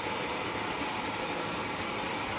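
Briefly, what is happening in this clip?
Sawmill blade cutting steadily through a large log with the machine running under it, an even, continuous rasping noise that does not let up.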